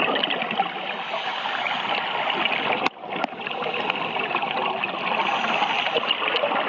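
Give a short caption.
Underwater, the continuous bubbling and gurgling of scuba divers' exhaled air venting from their regulators.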